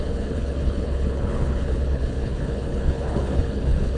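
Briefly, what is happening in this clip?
Wind noise rumbling on the microphone over the steady running of a 2015 Can-Am Spyder RT's three-cylinder engine as the trike cruises at a constant speed.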